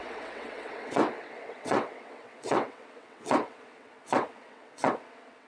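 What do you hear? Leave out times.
Cleaver chopping on a plastic cutting board. First come light, quick taps mincing garlic.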